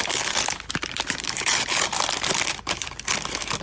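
Plastic candy wrappers crinkling as the packages are handled, with irregular crackles that are densest in the first second.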